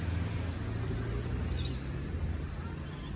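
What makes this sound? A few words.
vehicle engine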